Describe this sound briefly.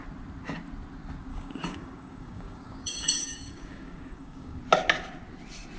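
Tyre levers working a tyre bead over a pitbike's rear wheel rim.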